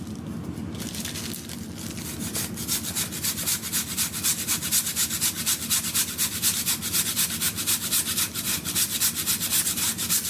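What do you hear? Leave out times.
A frozen peach scraped on a handheld fine rasp grater.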